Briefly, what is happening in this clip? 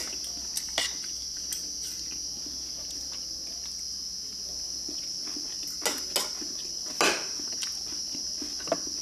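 Eating sounds at a table.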